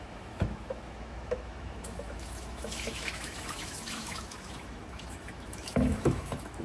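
Blended smoothie being strained, liquid dripping and trickling through a strainer, with a small knock about half a second in and a sharper, louder knock about five and a half seconds in.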